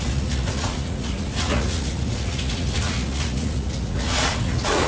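Utility knife blade scraping and slicing through a carpet tile in short, scratchy strokes, with a sharper scrape near the end. A steady low hum sits underneath.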